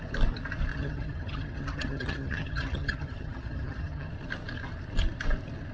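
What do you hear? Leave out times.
A bicycle being ridden.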